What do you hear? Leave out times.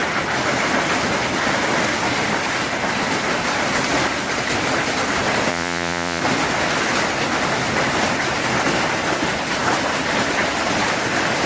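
Heavy rain and hail pelting down on the ground and corrugated tin sheeting, a loud steady downpour without a break.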